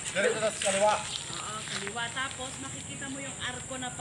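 Distant voices, loudest in the first second or so, over outdoor background with many short high chirps and a steady high-pitched hiss.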